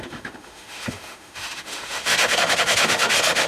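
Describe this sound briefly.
Gloved hand rubbing over the back of a fiberglass (e-glass) motorcycle fairing, spreading freshly applied CA glue over cracks: scratchy, irregular strokes.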